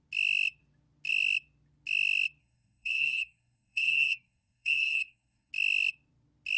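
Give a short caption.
Broad-winged tree cricket (Oecanthus euryelytra) singing at 22 °C.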